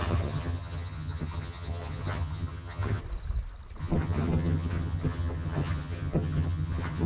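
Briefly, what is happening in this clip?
Water slapping and lapping against a plastic fishing kayak's hull, with wind on the microphone and small knocks of gear on the deck.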